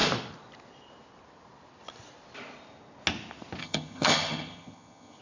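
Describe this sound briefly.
Holden Torana LJ car door, freshly hung on new hinge pins and barrels, being opened and shut.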